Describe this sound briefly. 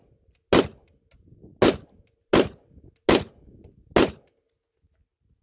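Short-barrelled DSA Para FAL rifle in 7.62×51 mm firing semi-automatic.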